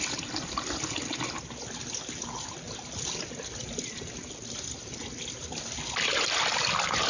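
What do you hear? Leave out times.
Water pouring from a wooden spout into a metal basin while hands rub and turn apricots in it.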